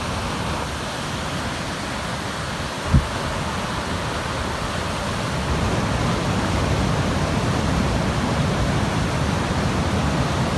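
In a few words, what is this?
river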